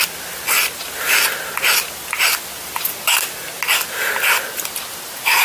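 Small hand file scraping across the end of a knife handle scale with a blue liner, truing it where it will meet the bolster. About a dozen short, faint strokes, roughly one every half second, with a brief pause near the end.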